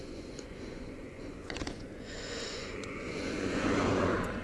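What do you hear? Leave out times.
Suzuki GSX-R1000 K7's inline-four engine idling steadily.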